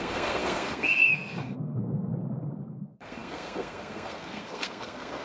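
Swimming-pool water sounds: steady lapping and splashing, with a short high whistle about a second in. Just after comes a muffled stretch of about a second and a half, dull as if heard underwater. The lapping and splashing then return as a swimmer does freestyle.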